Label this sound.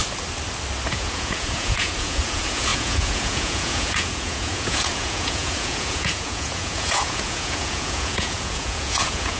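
chopping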